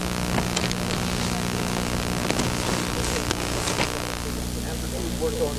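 Steady low electrical hum with faint hiss and a few faint clicks: the dead air of an old broadcast tape between segments.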